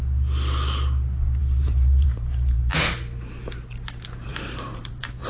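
Large slip-joint pliers working on the timing chain tensioner of a Subaru FA20DIT engine: one sharp metal snap about halfway through, with small tool clicks after it and close breathing near the start and end.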